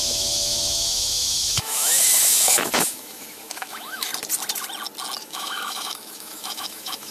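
Ryobi cordless drill drilling a hole through a clear plastic sheet. About one and a half seconds in it speeds up with a rising whine and runs for about a second, then stops with a sharp click, followed by faint clicks and handling noise.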